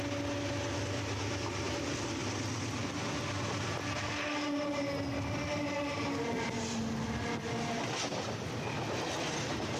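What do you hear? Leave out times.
A CSX diesel freight train approaches along the track.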